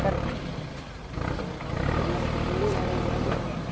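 Vehicle engine idling steadily, with people's voices talking faintly over it.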